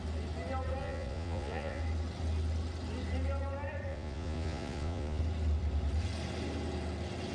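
Drag-racing cars, a Ford Mustang among them, idling at the starting line: a loud, steady, deep engine rumble with voices talking over it.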